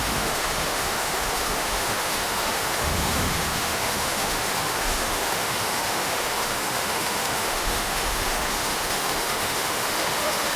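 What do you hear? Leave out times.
Heavy tropical rain falling steadily in a dense, even hiss.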